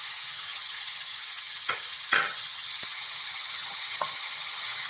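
Onion, carrots, green beans and freshly added shredded cabbage sizzling steadily in hot oil in a metal wok, stirred with a metal spoon. A few sharp clinks of metal on the pan come about two, two and a half, and four seconds in, the middle one the loudest.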